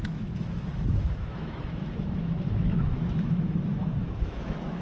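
Wind buffeting the microphone in a steady, uneven low rumble over the wash of ocean waves.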